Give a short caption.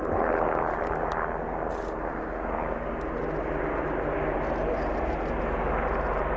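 Avro Lancaster's four Rolls-Royce Merlin V12 engines droning steadily as the bomber lands, with a helicopter flying nearby.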